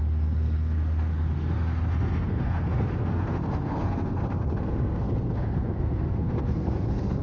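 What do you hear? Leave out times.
Road traffic.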